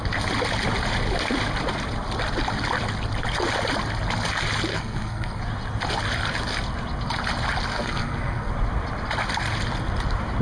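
A hooked largemouth bass splashing at the surface as it is reeled in close: a few short, irregular splashes with water sloshing in between.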